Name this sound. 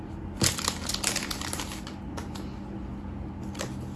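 foil wrapper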